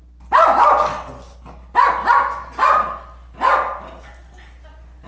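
A small dog barking: five short, sharp barks, starting about half a second in and spread over roughly three seconds.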